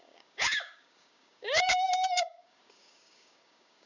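A girl screaming: a short falling shriek about half a second in, then a longer high-pitched scream that rises and holds for nearly a second, very loud.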